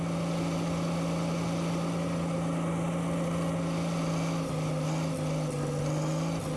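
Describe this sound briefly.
Diesel engine of a Case earthmoving machine running steadily as it travels.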